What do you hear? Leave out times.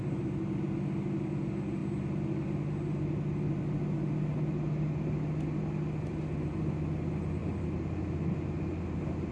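Diesel-hydraulic KiHa 261 series express train running, heard from inside the passenger car: a steady low drone of the underfloor diesel engines and the running noise of the wheels.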